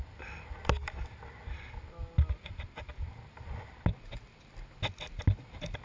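About six sharp knocks and clicks against the action camera's housing as it is handled and bumped, the loudest about half a second in and near the end, over a low rumble of wind on the microphone.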